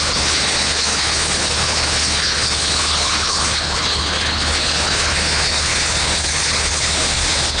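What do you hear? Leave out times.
Garden hose spray nozzle spraying a steady hiss of water onto freshly caught ladyfish on a wooden cutting board, washing off sand and loose scales.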